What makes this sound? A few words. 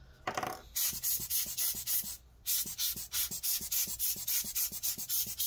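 air blower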